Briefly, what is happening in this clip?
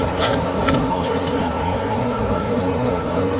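A steady droning hum made of several fixed tones that never change in pitch.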